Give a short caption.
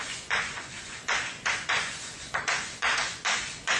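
Chalk writing on a blackboard.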